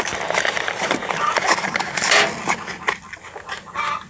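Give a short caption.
Handling noise: cleaning cloths and plastic packaging being rubbed and rustled, with scattered light clicks and taps.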